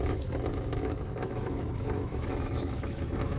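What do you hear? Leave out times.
A thin stream of water-laden gear oil running from the drain hole of a Yamaha F350 outboard's lower unit and splashing steadily into a drain pan of fluid. The gearcase is full of water, which the owner puts down to a failed seal.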